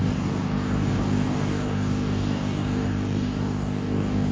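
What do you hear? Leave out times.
Steady low electrical hum made of several even tones, with a constant hiss behind it and nothing else happening.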